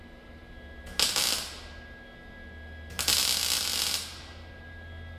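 Electric arc welding crackle in two bursts: a short tack weld about one and a half seconds in, then a longer weld lasting about a second, fixing a part to a steel cart frame.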